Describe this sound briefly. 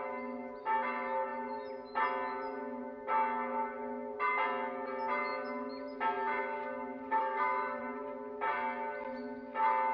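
Church bells ringing a continuous, uneven peal.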